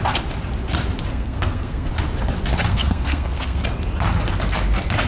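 A football being kicked on an asphalt court, with irregular knocks and scuffs of running feet and a red-nose pit bull's paws as the dog chases the ball. The loudest is a single sharp thump about four seconds in.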